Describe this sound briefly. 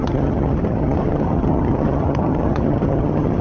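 Motorcycle engine running at a steady cruising pitch under heavy wind and road noise on the microphone, with a few faint ticks.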